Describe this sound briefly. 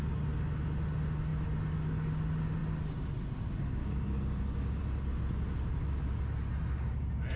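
Semi truck's diesel engine accelerating up through the gears, heard from inside the cab. The engine note and a high whine climb together in each gear and drop at each upshift, about six shifts, each gear held longer than the one before.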